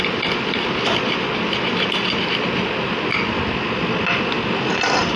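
Serrated knife cutting through a cooked aloo paratha on a steel plate: light scattered clicks and scrapes of the blade against the steel, with a sharper click past the middle and a short scrape near the end, over a steady low hiss.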